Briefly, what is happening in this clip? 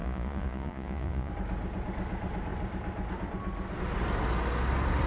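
Hino Profia semi-tractor's diesel engine running as the truck drives along with a flatbed trailer, together with road noise.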